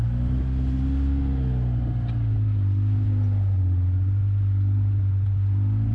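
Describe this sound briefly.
Off-road vehicle engine idling steadily.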